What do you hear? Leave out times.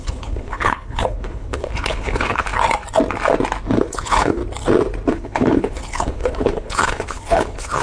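Chunks of hard, clear ice being bitten and chewed, a dense, irregular run of sharp cracks and crunches.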